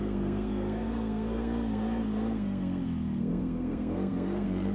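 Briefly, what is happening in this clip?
ATV engine running under load off-road, its note rising and falling with the throttle.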